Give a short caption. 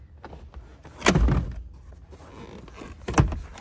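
Rear fold-down seat of a 2018 Mitsubishi Outlander being moved and latched.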